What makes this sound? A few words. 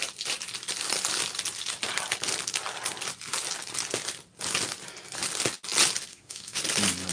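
plastic packaging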